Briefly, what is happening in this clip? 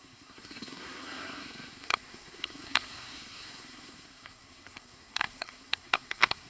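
Quad bike (ATV) engine running over a rough, muddy trail, its note swelling and falling with the throttle, with many sharp knocks and rattles from the jolting ride.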